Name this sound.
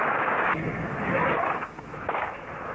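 tennis rally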